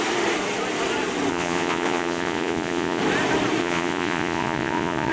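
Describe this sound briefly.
A pack of dirt-track sport modified race cars running at full throttle, their engines rising and falling in pitch as the cars accelerate down the straights and lift for the turns.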